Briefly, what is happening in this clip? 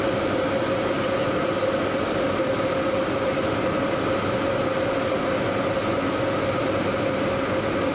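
Cabin noise of a Cessna 150 in flight: the Continental O-200 four-cylinder engine and propeller drone steadily with a constant hum, over airflow noise.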